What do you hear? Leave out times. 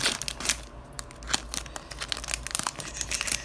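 Foil trading-card pack wrapper crinkling and tearing as it is pulled open by hand.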